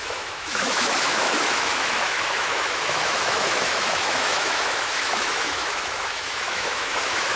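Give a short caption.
Ocean surf.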